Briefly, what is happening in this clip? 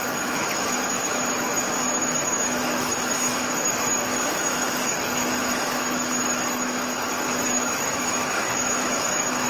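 High-pressure water jet at 250 bar cleaning boiler tubes: a loud, steady hiss with a low hum that comes and goes.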